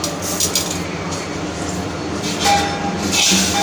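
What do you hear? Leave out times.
Dry split lentils rustling and shifting in a stainless steel tumbler, with light clinks of steel vessels.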